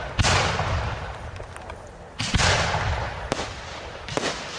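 Aerial firework shells bursting overhead: two loud booms about two seconds apart, then two smaller ones, each trailing off in a fading rumble and crackle that lasts a second or more.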